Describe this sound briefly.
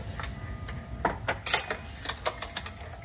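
Light, irregular clicks and ticks of a screwdriver and plastic parts being handled while the Phillips screws are taken out of a Roomba's plastic bottom plate.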